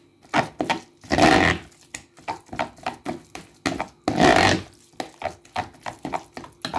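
Metal spoon stirring a minced shellfish mixture in a plastic bowl: a run of short clicks and knocks of the spoon against the bowl, with two longer, louder scraping strokes about one and four seconds in.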